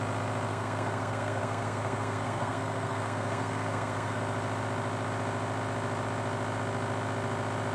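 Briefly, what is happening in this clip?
Microwave oven fan motor running on power fed through a bench transformer: a steady electrical hum with many overtones.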